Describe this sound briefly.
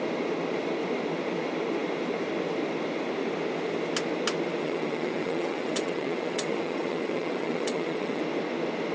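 Steady cabin noise inside a Boeing 737-800 taxiing: an even rumble and hiss from the engines at low power and the cabin air, with a few sharp ticks now and then.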